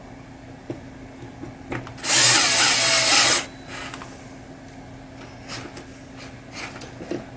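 DeWalt cordless drill driving a screw into the base of a pop bumper body, run once for about a second and a half. There are a few small clicks and taps of tool on metal around it.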